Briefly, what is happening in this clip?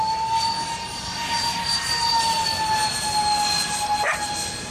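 Twin electric ducted fans of a Freewing Su-35S RC jet whining in flight: a steady high tone that swells a little.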